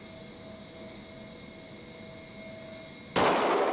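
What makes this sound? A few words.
pistol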